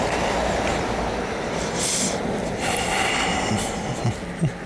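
Camera handling noise: two breathy rushes about two and three seconds in, then four short low knocks close together near the end, over a low steady rumble.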